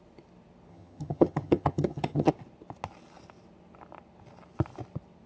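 A clear plastic food tub handled close to the microphone: a fast rattling run of plastic clicks and knocks about one and a half seconds in, then a few single clicks.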